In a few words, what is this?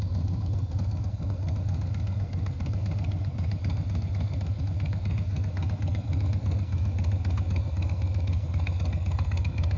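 motorcycle engine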